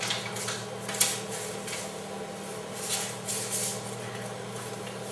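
Steady low electrical hum with a few faint, scattered clicks and light handling noise on top.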